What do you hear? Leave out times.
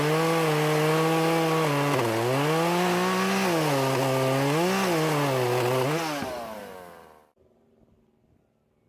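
Handheld power drill boring into a timber post. The motor runs in two long stretches with a short break between them, and its pitch sags again and again as the bit loads up in the wood.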